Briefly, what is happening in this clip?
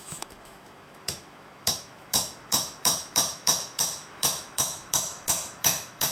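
Small hammer tapping a pin into a hole drilled through a wooden Japanese plane block (kanna dai).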